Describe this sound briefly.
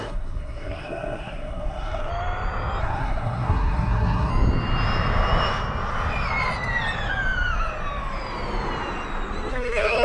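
Porsche 99X Electric Formula E car's electric drivetrain whining over tyre noise. The whine rises in pitch as the car accelerates and falls as it slows, over several pass-bys.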